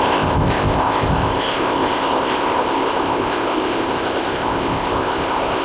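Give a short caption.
Canadian National 89, a 2-6-0 steam locomotive, standing with steam up, giving a steady hiss.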